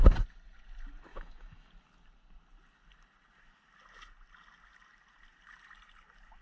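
A loud rush of noise that cuts off abruptly half a second in, then faint water sloshing and lapping around a person wading chest-deep in a river, with small splashes.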